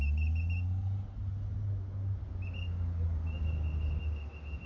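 Police whistle blown in several short trilled blasts over the steady low rumble of idling and passing vehicles.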